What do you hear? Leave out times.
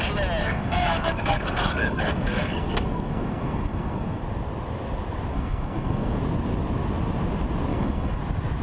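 Wind rushing over the microphone of a camera on a paraglider in flight, a loud, steady buffeting rush.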